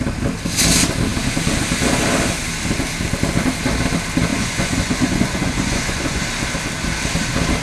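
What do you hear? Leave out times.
Ground fountain firework spraying sparks with a steady rushing hiss.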